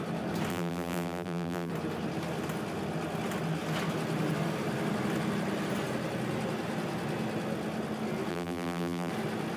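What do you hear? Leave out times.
Wright Solar-bodied Scania single-deck bus under way, heard from inside the passenger saloon: the diesel engine and drivetrain run steadily.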